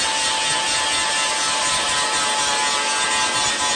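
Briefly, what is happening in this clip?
An electric motor, most likely a power grinder's, running steadily with a high whine over a hiss.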